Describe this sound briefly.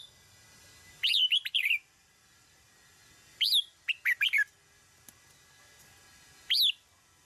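Red-whiskered bulbul calling.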